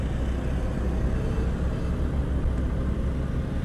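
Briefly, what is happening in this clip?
Motorcycle riding noise: steady wind rush on the microphone with the bike's engine running.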